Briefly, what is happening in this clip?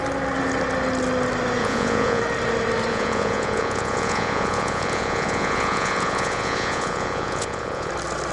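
Mechanical outdoor warning siren holding a steady wail.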